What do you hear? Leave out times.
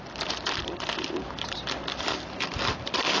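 A striped paper sweet bag crinkling and tearing as a dog chews and rips at it.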